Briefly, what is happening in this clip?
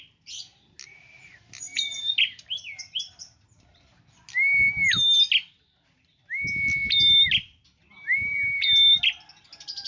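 A caged prenjak calling loudly and shrilly.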